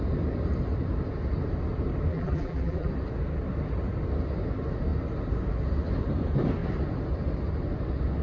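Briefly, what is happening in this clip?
Passenger train running at speed, heard from inside the coach: a steady rumble of wheels on rail.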